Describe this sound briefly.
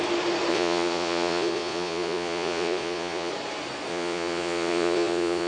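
Large jet aircraft's turbofan engines running close by.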